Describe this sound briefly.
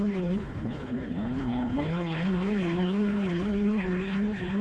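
KTM SX 125 two-stroke motocross engine running at high revs under throttle.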